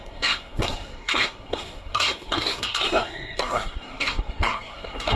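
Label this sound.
spatula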